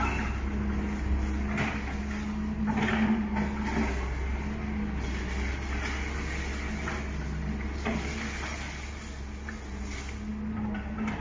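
Doosan DX140W wheeled excavator's diesel engine running steadily under load, with irregular crunching and clattering of concrete rubble and debris as the bucket digs into the demolition pile several times.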